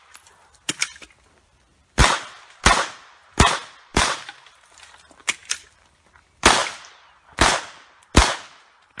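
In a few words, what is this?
pistol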